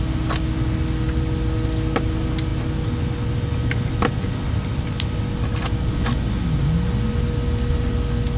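A handful of scattered sharp clicks and taps as the antennas and ring-shaped antenna brace are fitted onto an outdoor Wi-Fi access point, over a steady low hum.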